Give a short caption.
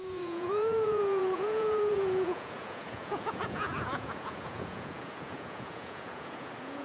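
Steady rushing water of the waterfall stream.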